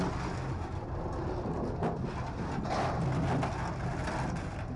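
Busy market din: a vehicle engine running close by, with scattered knocks and clatter.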